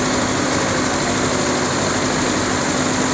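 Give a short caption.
Terex backhoe loader's diesel engine running steadily as the machine digs a trench, its level even throughout.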